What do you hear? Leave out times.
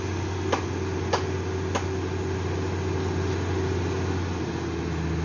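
Diesel engine of a truck carrying a Furukawa Unic crane, running at raised speed to drive the crane's hydraulics, its pitch shifting up and down several times as the crane works.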